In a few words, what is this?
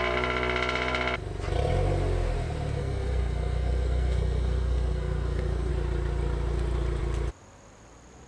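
car engine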